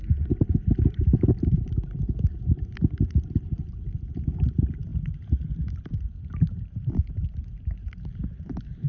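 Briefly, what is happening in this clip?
Muffled underwater rumble and churning water against the housing of a camera carried by a swimmer, with many small knocks and a faint steady hum in the background.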